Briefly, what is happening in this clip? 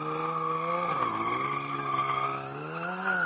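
BMW S1000RR sport bike's inline-four engine revving up and down over and over during stunt riding, with long stretches of steady tyre squeal on the tarmac.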